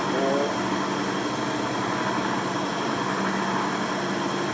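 Steady hum of running machinery with a constant low tone, unchanging throughout.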